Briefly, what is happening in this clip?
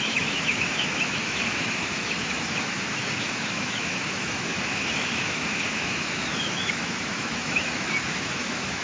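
Steady hiss of rain and wind on an outdoor nest-camera microphone.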